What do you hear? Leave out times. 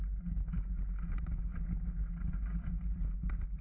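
Mountain bike riding fast down a dirt singletrack, heard from a camera mounted on the bike or rider: steady wind rumble on the microphone, with frequent rattles and knocks from the bike jolting over the rough trail.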